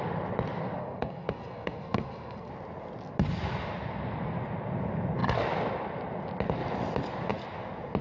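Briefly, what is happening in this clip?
Aerial firework shells bursting one after another: sharp bangs, sometimes single and sometimes in rapid clusters, over a continuous rumbling wash of the display.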